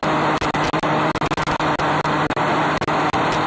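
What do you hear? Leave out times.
270 micro sprint car's engine at racing speed, heard on board: a loud, steady, continuous engine note under heavy noise, with frequent short crackles.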